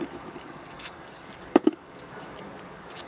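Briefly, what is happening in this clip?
A large knife blade scraping and nicking the papery skins off garlic cloves, making irregular sharp clicks and scrapes.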